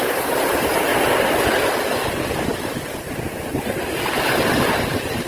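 Small waves breaking and washing up over a pebbly shoreline, surging and easing, louder near the start and again about four and a half seconds in. Wind buffets the microphone underneath.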